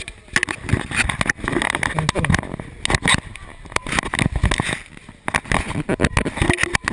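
Fingers handling a GoPro action camera right at its microphone: irregular knocks, clicks and scrapes against the housing, with a rumble.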